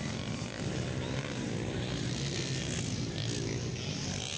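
Motocross dirt bike engines running hard, revving up and down over the jumps.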